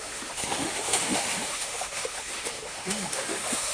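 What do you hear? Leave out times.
Water splashing and churning in a steady patter of small splashes as a dense mass of catfish thrashes in the shallows inside a fishing net.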